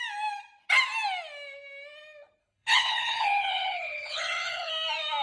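Alaskan Klee Kai howling and 'talking' in three long, drawn-out calls whose pitch slides down and wobbles. The last call begins about two and a half seconds in and is the longest.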